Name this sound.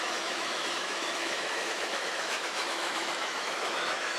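freight train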